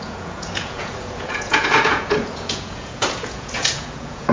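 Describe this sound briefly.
Hand car wash with bucket and sponge: scattered small drips and wet clicks.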